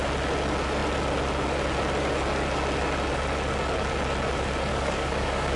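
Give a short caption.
Helicopter in flight: a loud, steady drone of the rotor and turbine engine, with a constant high whine running through it.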